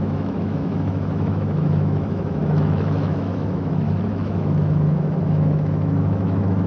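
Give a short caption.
Helicopter in flight.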